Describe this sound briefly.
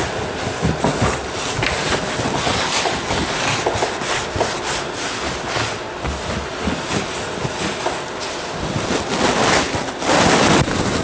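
A cloth rag scrubbing and wiping across the sanded sheet-metal top of an antique trunk: continuous rough rubbing with small scrapes and knocks.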